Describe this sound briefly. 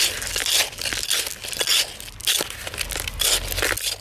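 Gravel stones and a dry sand-and-cement mix crunching and scraping in a bucket as stones from the drive are added and worked in by hand and with a trowel: a dense run of irregular scratches and clicks.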